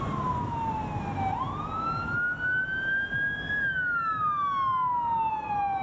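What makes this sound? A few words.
siren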